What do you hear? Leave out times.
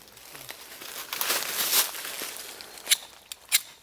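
Ferrocerium rod scraped with a knife spine to throw sparks onto tinder atop a Swedish torch log.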